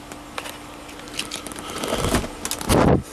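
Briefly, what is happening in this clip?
Handling noise from a handheld camcorder being moved around inside an SUV's cabin: scattered clicks and rubbing.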